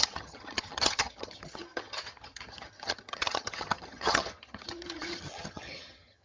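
Clear plastic toy packaging and its card backing crinkling and crackling as they are pulled and worked open by hand, in irregular sharp crackles.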